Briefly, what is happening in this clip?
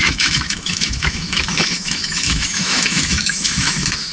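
Small split firewood being handled and knocked together, rustling and clattering.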